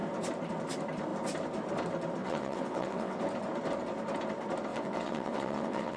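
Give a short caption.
Aveling Barford DY road roller's diesel engine running steadily at a raised throttle while its air pump refills the starting-air receiver, with a regular ticking over the engine note for most of the time.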